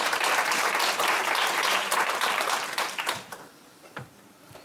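Audience applause, a dense patter of many hands clapping that fades out about three and a half seconds in.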